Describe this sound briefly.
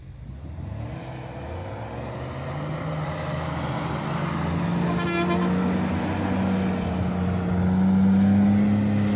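Off-road 4x4 engines working hard through deep snow.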